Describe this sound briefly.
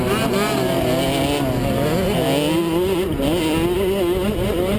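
Small motocross bike's engine heard up close from the rider's helmet, revving hard and repeatedly rising and falling in pitch as it accelerates, shifts and backs off through the turns of a race.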